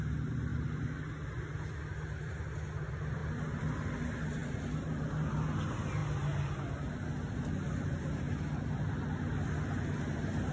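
A flatbed tow truck's engine idling steadily: an even low hum with a little road noise above it.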